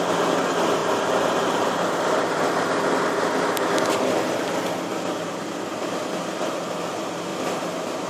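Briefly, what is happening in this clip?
A river ferry's engines drone steadily under a rush of wind and water on the open deck.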